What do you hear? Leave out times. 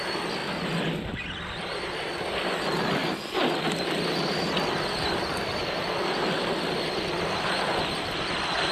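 Redcat Ground Pounder RC monster truck's stock brushed 540 electric motor and shaft-driven 4WD whining under hard throttle on loose gravel, with the tyres crunching and spraying stones. The motor is over-volted on a 3S LiPo, which the brushed system is not designed for.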